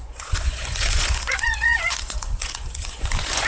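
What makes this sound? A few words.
dog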